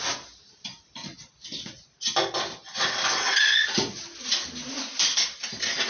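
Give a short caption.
A snake-catcher's long hook pole scraping and knocking against bricks and the floor, with clinks of metal pots, as it probes behind a brick stack for a cobra. The scrapes and knocks come in irregular clusters.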